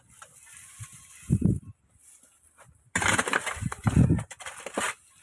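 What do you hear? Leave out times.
A hoe chopping into dry, stony soil in irregular blows, with clods and stones breaking and scattering.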